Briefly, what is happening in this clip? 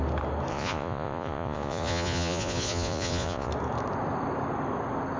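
Food packaging being handled.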